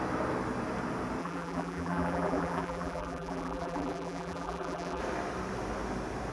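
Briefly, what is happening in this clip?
Helicopter flying overhead: a steady engine and rotor drone that swells and eases several times.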